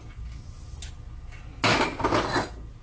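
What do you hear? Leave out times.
A mallet tapping the cross-slide feed screw assembly of a Sheldon lathe into place: five quick metallic taps.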